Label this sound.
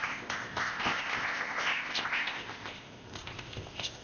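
crowd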